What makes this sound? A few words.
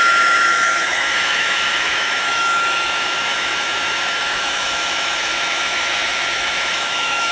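heat gun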